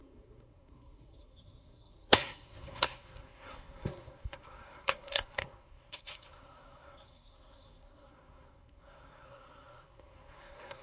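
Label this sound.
air rifle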